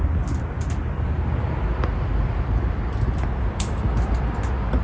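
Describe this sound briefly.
Scattered small sharp clicks and taps over a steady low rumble.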